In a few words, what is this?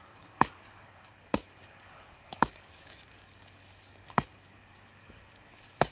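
chopping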